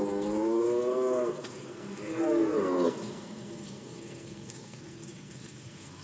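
Red deer stag roaring in the rut: a long roar that ends about one and a half seconds in, then a shorter roar about two seconds in that drops in pitch as it ends.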